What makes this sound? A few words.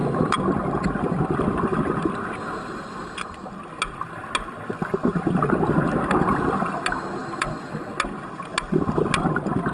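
hammer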